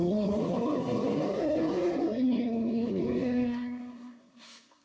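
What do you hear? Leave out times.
Car engine revving.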